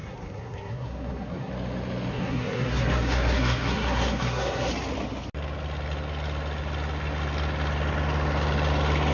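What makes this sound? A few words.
tractor engine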